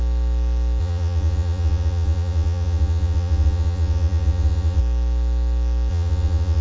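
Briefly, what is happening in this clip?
Steady electrical mains hum with a buzz of its overtones and faint hiss, unchanging throughout; no other sound is on the track of this silent film.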